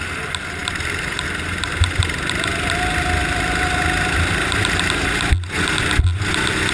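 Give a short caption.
Racing go-kart engine running on board the kart, its note rising and falling with the throttle, with frequent sharp clicks and knocks over it.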